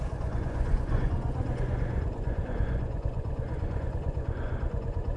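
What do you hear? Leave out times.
Suzuki GR150's single-cylinder engine running steadily while riding, heard as a low, even rumble mixed with wind noise on the microphone.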